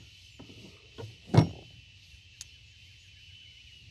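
A single sharp knock of fishing gear against the aluminium boat about one and a half seconds in, then a short click a second later, over a steady high-pitched drone.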